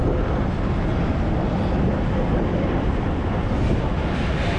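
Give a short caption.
Vintage tram running on street rails: a steady low rumble of wheels and motors.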